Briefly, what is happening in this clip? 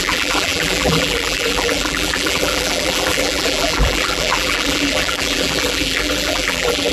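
Kitchen tap running steadily into the sink, with a few light knocks and clatters.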